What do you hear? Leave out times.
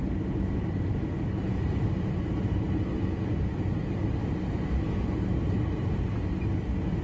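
Steady road and engine rumble of a car driving at highway speed, heard from inside the cabin.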